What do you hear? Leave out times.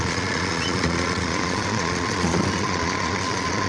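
Automated side-loader garbage truck's diesel engine running while its hydraulic arm lowers an emptied wheeled cart back to the ground, with a couple of short knocks.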